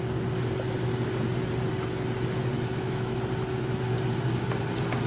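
Steady low hum, like a fan or motor running, over a large pot of soup boiling on a gas stove, with a faint clink of a spoon against the pot near the end.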